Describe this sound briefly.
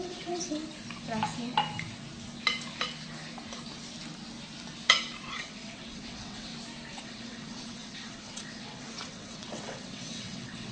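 Metal spoons and forks clinking and scraping against a glass serving bowl as noodles are lifted out.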